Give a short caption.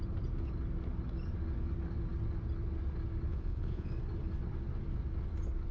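Chenglong concrete mixer truck's diesel engine and drivetrain heard from inside the cab while driving, a steady heavy low rumble.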